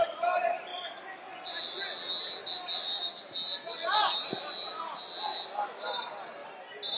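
High, steady whistle blasts in a large hall of wrestling mats: one long blast starting about one and a half seconds in and lasting some four seconds with a brief break, over shouted voices, with a dull thud near the middle.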